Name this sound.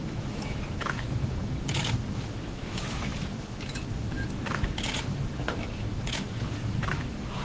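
clicks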